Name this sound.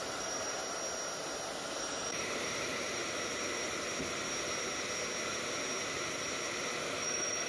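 electric fan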